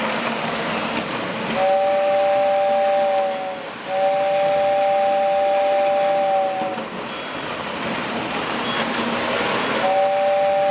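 Lionel toy train whistle sounding a steady two-note chord in three long blasts, each sagging slightly in pitch as it cuts off, over the steady running noise of an O-gauge train on tinplate track.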